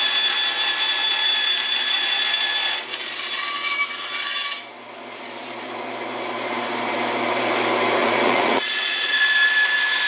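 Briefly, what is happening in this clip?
Delta bandsaw with a coarse skip-tooth blade cutting thin aluminum sheet.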